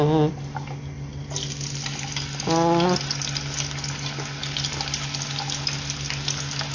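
French fries frying in hot oil in a pan: a crackling sizzle starts about one and a half seconds in as the fries go into the oil and keeps up until near the end. Snatches of a sung tune come at the start, around two and a half seconds in and near the end, and are louder than the sizzle.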